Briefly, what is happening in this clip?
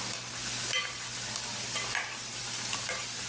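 A plastic spoon stirring buffalo-sauced chicken wings in a glass bowl: wet sloshing, with the spoon knocking against the glass about a dozen times at irregular intervals, each knock ringing briefly, over a steady hiss.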